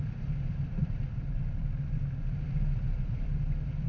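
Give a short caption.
Steady low road and engine rumble of a car cruising on a highway, picked up by a dash-mounted camera.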